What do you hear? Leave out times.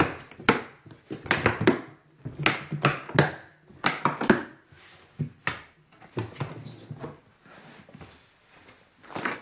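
Black hard plastic carry case being handled and its lid shut, giving an irregular run of thunks and sharp clicks.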